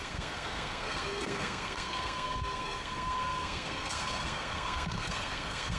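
Factory assembly-line background noise with scattered knocks and clicks from television sets and cables being handled, and a steady high tone that starts about one and a half seconds in. A low rumble comes up near the end.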